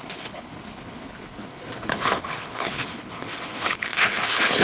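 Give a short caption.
Liquid gelatin poured from a plastic bowl into the cups of a plastic egg mold, trickling and splashing in two long pours with clicks of plastic on plastic.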